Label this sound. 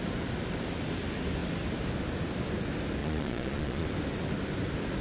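waterfall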